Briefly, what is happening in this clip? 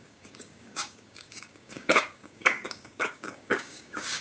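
American Staffordshire Terrier puppy lapping milk from a plastic bowl.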